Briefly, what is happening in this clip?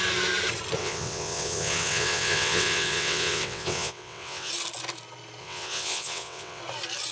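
Robotic automatic screwdriver fed by a Quicher NJR screw feeder, driving screws one after another.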